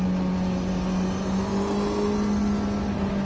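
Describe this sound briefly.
Kawasaki Z900's inline-four through an Ixil SX1 full exhaust system, heard on the move.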